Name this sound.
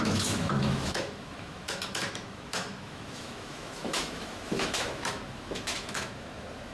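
elevator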